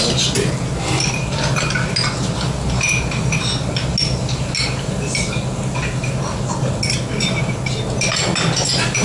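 Scattered light clinking of cutlery and dishes over a steady low hum.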